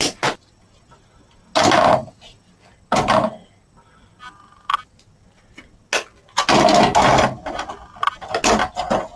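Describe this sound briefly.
Hard plastic model-kit sprue frames clattering and knocking as they are handled and laid on a table, with sharp snips of scissors cutting parts off the sprues. The sounds come in short clusters of clicks and knocks with pauses between them.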